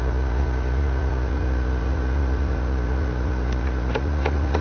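Steady electrical hum: a strong low buzz with several fainter steady tones above it, unchanging throughout. A few faint clicks come near the end.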